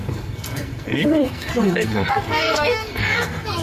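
People talking: several short spoken phrases from about a second in.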